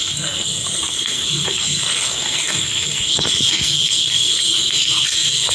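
Night insects trilling in a steady high drone, with low pulsing animal calls underneath and a single sharp knock about three seconds in.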